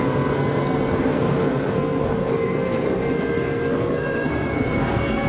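Steady drone of a Humvee's diesel engine and drivetrain under way, heard from inside the cab, with a constant whine running through the road noise.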